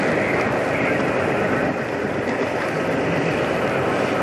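Diesel semi truck's engine running loud and steady as the truck rolls slowly past at close range.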